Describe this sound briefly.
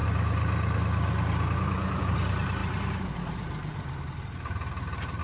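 Swaraj tractor's diesel engine running steadily.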